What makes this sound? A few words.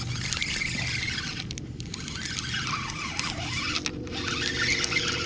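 fishing reel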